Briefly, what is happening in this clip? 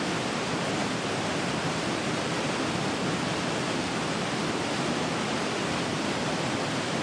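Waterfall: a steady, unbroken rush of falling water. It is bright and hissy, with little deep rumble.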